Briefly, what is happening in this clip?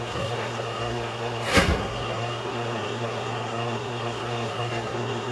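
Steady mechanical hum in a small room.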